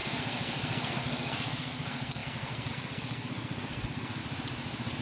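An engine running steadily with a fast, even throb, over a steady hiss of surf and wind.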